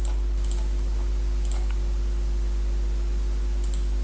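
A few computer mouse clicks, spread out, over a steady low electrical hum.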